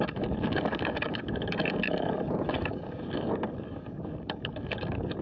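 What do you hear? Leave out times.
Wind buffeting the microphone: a steady low rumble with many short crackles and pops.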